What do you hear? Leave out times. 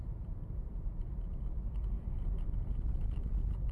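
Steady low rumble of a car driving along a road, engine and tyre noise heard from inside the car.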